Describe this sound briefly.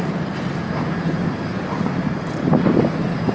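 Passenger ferry's engines running with a steady low hum as it leaves the berth, with wind noise on the microphone.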